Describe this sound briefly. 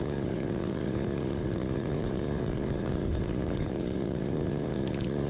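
Handheld power pruning tool running steadily, its motor held at an even pitch while cutting back an overgrown shrub.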